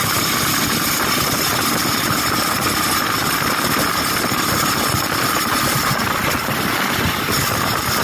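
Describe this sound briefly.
Motorcycle riding steadily at speed: the engine runs under a continuous rush of wind buffeting the camera's microphone, with no breaks or gear-change surges.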